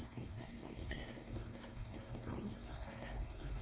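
A cricket trilling steadily and faintly: a high, evenly pulsing tone of about a dozen pulses a second.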